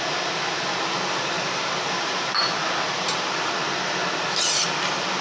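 A steel ladle clinks once sharply against a pressure cooker about two seconds in, ticks lightly again, then scrapes through soaked basmati rice frying in oil and ghee near the end, over a steady hiss.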